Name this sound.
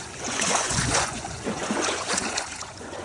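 wind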